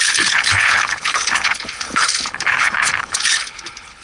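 Quick clicking and clattering, with a sharp knock a little over two seconds in, as a landed giant trevally and the metal stickbait lure hooked in its jaw are set down on a fibreglass boat deck; the clatter thins out towards the end.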